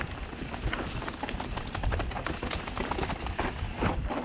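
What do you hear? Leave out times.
Wind buffeting the microphone over a constant low rumble, with frequent sharp knocks and rattles from a bike being ridden fast over a rough trail.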